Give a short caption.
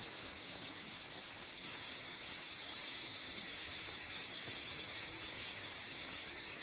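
Steady high hiss of steam escaping from an aluminium pressure cooker's weighted valve while it cooks under pressure on a gas burner.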